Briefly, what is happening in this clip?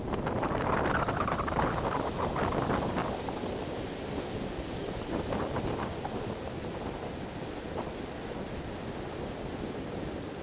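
Wind buffeting the camera's small microphone over the steady wash of ocean waves breaking against the rocks.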